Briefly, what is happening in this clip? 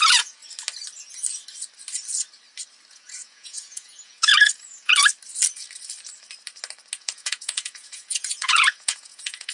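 A spatula scraping and squeaking against a stainless steel pan as it stirs thickening strawberry jam.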